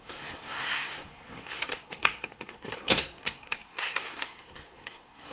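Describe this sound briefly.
LEGO Technic plastic parts clicking and clacking in the hands, many irregular sharp clicks.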